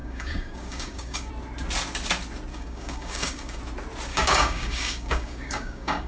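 Food-prep handling noises at a kitchen counter: a run of short rustles and knocks from hands working at a cutting board, the loudest about four and a half seconds in.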